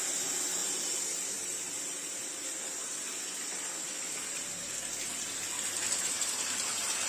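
Water gushing steadily from a pipe into a concrete storage tank, fed by a Shimizu jet pump that is running normally after its capacitor was replaced.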